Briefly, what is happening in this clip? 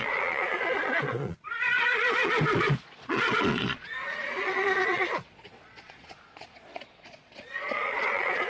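Horse neighing over and over, long whinnies one after another.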